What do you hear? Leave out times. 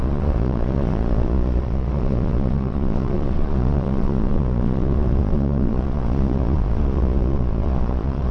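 Car cruising at road speed, heard from inside the cabin: a steady mix of engine, tyre and wind noise.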